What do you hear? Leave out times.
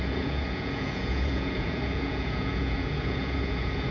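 Motor-driven abrasive grinding wheel on a shaft running steadily with a low, pulsing hum.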